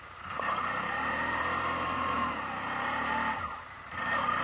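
Quad bike (ATV) engine running under throttle as it drives along a dirt trail, the engine note dipping briefly near the start and again near the end as the throttle eases off. A single sharp click comes about half a second in.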